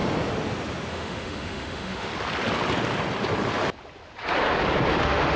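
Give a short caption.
Small surf washing onto a sandy beach, with wind buffeting the microphone.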